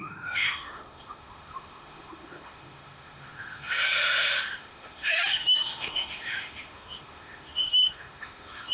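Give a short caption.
Wild birds calling in eucalyptus bushland.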